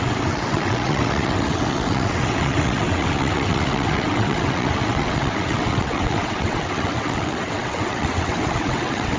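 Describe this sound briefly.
Wide river waterfall and rapids rushing: a steady, deep wash of water noise.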